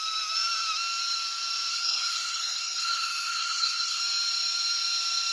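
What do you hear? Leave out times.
Battery-operated 1970s Japanese tin-plate toy bus running, its small electric motor and gearing giving a steady high whine.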